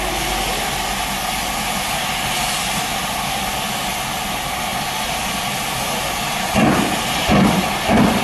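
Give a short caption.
LMS Stanier 8F two-cylinder 2-8-0 steam locomotive hissing steam.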